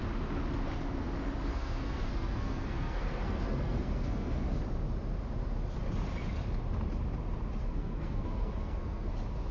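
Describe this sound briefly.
Steady low rumble of wind and road noise on a handlebar-mounted camera as an electric scooter rides through city traffic.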